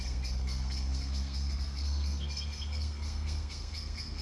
Soundscapes > Nature
250515 21h17 Albi - Parc Pratgraussals lac - West
Subject : Recording a park in Albi called PratGraussal, which has a lake. Date YMD : 2025 05 15 (Thursday) 21h17 Location : Albi 81000 Occitanie France. Hardware : Tascam FR-AV2, Rode NT5 in a ORTF configuration with WS8 windshields. Weather : Processing : Trimmed and Normalized in Audacity. Probably some fade in/out.
2025, 81000, Albi, birds, Field-Recording, FR-AV2, Graussals, May, NT5, Orat, ORTF, Park, Prat-Graussals, Rode, Tascam, thursday